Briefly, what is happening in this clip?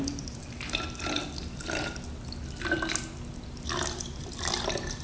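Water poured in a thin stream from a plastic pitcher into a plastic bottle holding rocks, faintly trickling and dripping.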